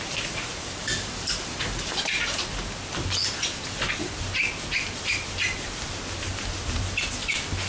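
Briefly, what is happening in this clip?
Damp cloth being wiped over gloss-painted wooden banister spindles by rubber-gloved hands, making many short squeaks and light taps against the wood.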